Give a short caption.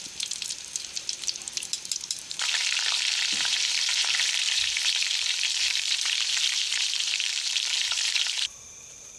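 Breaded pork katsu sticks sizzling and crackling as they deep-fry in hot oil in a metal pan, stirred with a spatula.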